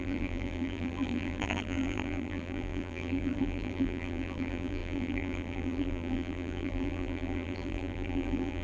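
Saltwater reef aquarium's water circulating: a steady trickle and splash of moving water with a low hum under it.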